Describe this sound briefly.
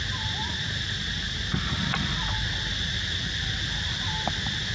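Steady insect drone with a few sharp clicks.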